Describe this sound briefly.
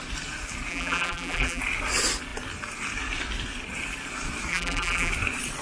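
Mountain bike being ridden: tyres rolling along the path with small rattles and clicks from the chain and frame.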